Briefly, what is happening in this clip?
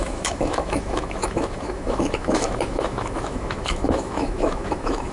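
Close-miked chewing and biting of crisp raw green mango, with irregular crunches and clicks throughout.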